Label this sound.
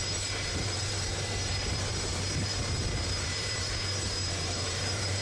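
jet engine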